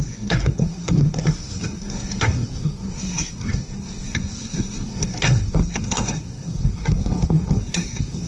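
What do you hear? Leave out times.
A cloth towel rubbing and wiping the stainless-steel front of a soda fountain dispenser, with scattered light clicks and knocks against the metal. A low steady hum sits underneath.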